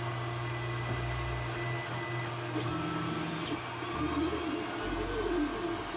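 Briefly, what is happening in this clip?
Creality Ender 3D printer running: its fans hum steadily, and the stepper motors whine in rising and falling tones as the print head moves and lays down the first layer.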